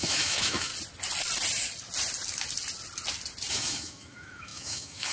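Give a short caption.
Dry leaves and plastic litter rustling and crackling in irregular bursts as gloved hands gather rubbish and push it into a woven plastic sack.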